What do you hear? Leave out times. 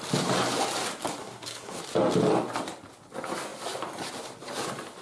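Rustling of a nylon stuff sack and crinkling of clear plastic bags as a folding camping cot is unpacked, with several sharp knocks as the bagged metal leg sections and poles are set down on a wooden table.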